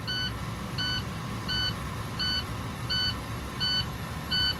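A truck's dash warning beeper sounding faintly, seven short beeps about 0.7 seconds apart, all the same pitch. With the ignition on and no air in the tanks, this is the truck's low-air warning.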